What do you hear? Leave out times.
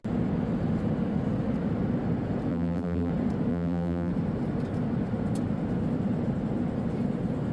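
Steady low roar of a jet airliner's cabin in flight, the engines and airflow heard from a passenger seat.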